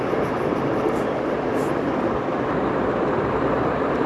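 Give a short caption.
Steady, even rumbling background noise coming in from outside through an open door.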